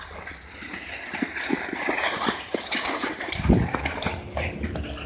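Footsteps crunching in snow, with scattered rustles and clicks of a handheld phone, and a heavier dull thump about three and a half seconds in.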